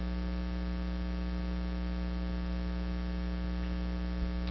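Steady electrical mains hum with a stack of evenly spaced overtones, and a faint tick near the end.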